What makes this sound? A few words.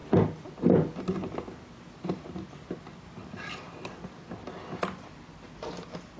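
knocking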